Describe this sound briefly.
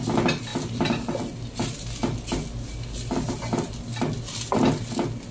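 Wooden spatula stirring and scraping dried molokhia (jute mallow) leaves and garlic cloves around a non-stick pan as they fry, with irregular scrapes and knocks over a sizzle.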